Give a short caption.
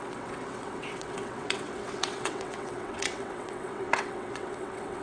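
An egg frying in a pan on an induction cooker: a steady sizzle with about five sharp crackles, over a steady hum from the cooker.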